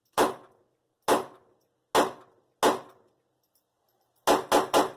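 Shots from a Phoenix Arms HP22A .22 Long Rifle semi-auto pistol: four shots about a second apart, then a quick string of five near the end. Each crack trails off briefly.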